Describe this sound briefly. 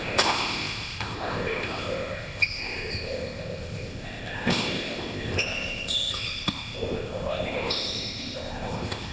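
Doubles badminton play: sharp racket strikes on the shuttlecock and short high squeaks of court shoes on the floor, echoing in a large hall, with voices in the background.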